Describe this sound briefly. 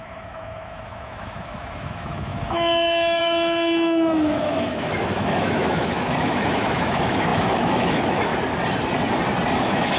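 WAP-7 electric locomotive approaching with rising rail noise.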